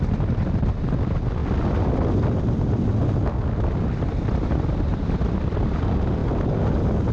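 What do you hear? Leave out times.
Steady rush of wind buffeting the microphone of a hang glider in flight, a deep, even rumble with no breaks.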